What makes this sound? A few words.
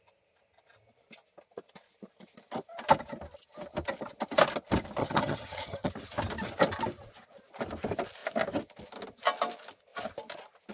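hand tools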